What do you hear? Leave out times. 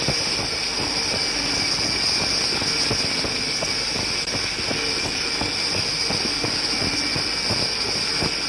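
Toy electric train running on its track: a click as it starts.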